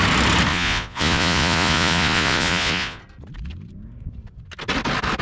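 Sawzall reciprocating saw cutting through the truck's sheet-steel front end and core support. It pauses briefly about a second in, runs on, and stops about three seconds in, leaving a few faint knocks.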